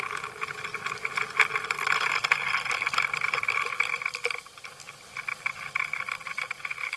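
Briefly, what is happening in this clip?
The underwater fishing camera's own sound track from inside its housing at depth.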